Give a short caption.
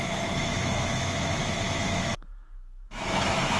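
Horizontal milling machine running, its arbor-mounted disc cutter cutting a keyway slot into a metal shaft: a steady mechanical hum and hiss with faint steady tones.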